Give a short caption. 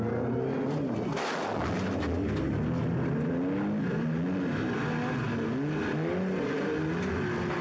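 Inside the cabin of a 1997 Subaru Impreza demolition-derby car: its flat-four engine revving up and down as it drives.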